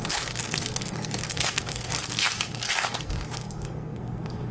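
Clear plastic wrapper of a trading-card pack being torn open and crinkled by hand, a dense crackling that stops about three seconds in as the cards come out.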